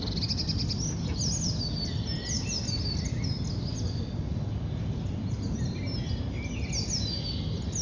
Ermelo, Nederland - Near the Ermelose heide
Random recording in a small forest near Ermelo.
Internal mics of a Zoom H2.